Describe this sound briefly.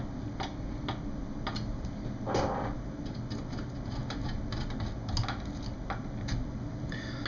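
Screwdriver tightening small screws into a monitor's sheet-metal shield: a string of small, irregular clicks and ticks.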